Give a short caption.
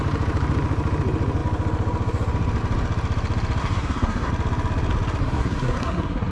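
Motorcycle engine running steadily with an even, pulsing beat as the bike is ridden slowly along a road.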